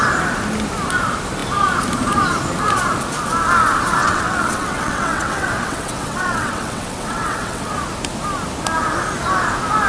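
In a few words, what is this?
birds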